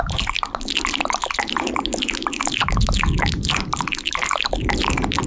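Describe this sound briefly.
Close-miked wet mouth sounds, layered over one another: a dense, continuous stream of sharp clicks and smacks.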